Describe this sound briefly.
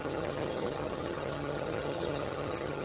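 Dexter T900 commercial front-loading washer spinning its drum fast, a steady mechanical drone.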